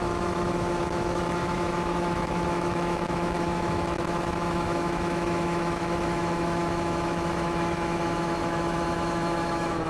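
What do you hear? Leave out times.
Two-stroke 50 cc engine of a Derbi Senda DRD motorcycle running at steady high revs through an open Turbo Kit sport exhaust while riding.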